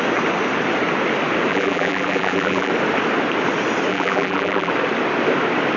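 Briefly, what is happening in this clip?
Steady rushing of a river flowing over a rocky bed.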